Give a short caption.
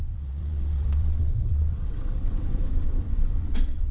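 Jeep Wrangler driving slowly on a dirt trail: a steady low engine and drivetrain rumble, broken by scattered sharp clicks and knocks.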